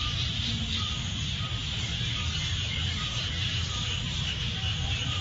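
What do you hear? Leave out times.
Steady high insect chirring in the background.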